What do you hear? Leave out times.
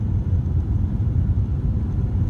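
Steady, even noise inside a jet airliner's cabin on approach to landing, heard at a window seat over the wing, with a faint steady hum running through it.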